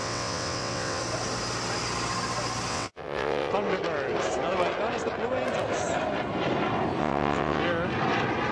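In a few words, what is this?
jet aircraft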